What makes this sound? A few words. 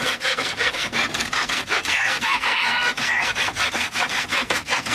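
hand saw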